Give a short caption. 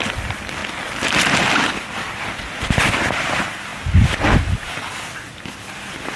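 Clothes being rummaged through by hand.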